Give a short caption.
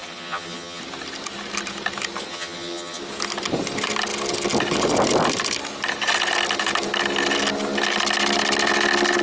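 A hand ratchet clicking in bursts as bolts are run back in on a car's diesel fuel filter housing, with a few small metallic taps.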